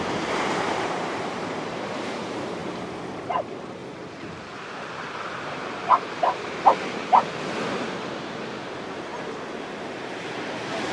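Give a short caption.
Sea surf washing over rocks, with wind on the microphone. The loudest sounds are short, sharp calls in quick runs.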